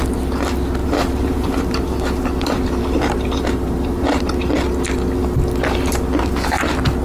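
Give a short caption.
Close-up crunching and chewing of raw vegetables.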